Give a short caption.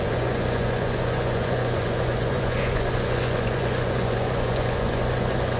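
A steady, unchanging low hum with a hiss over it, and no clicks or knocks.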